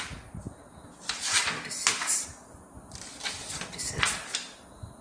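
A4 paper sheets being handled, giving a run of short rustling swishes, the strongest about one and a half seconds in, at two seconds and near four seconds.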